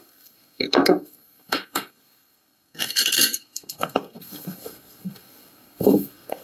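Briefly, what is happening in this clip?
Scattered clicks, taps and light knocks of metal against metal and wood as an old knife's brass bolsters and wooden handle are pried apart by hand.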